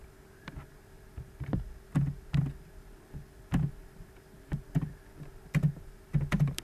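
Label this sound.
computer keyboard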